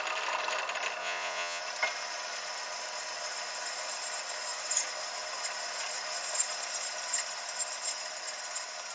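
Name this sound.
drill press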